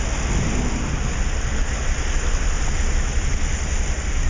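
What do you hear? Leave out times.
Rain and rushing flash-flood water heard from a vehicle, over a steady low rumble.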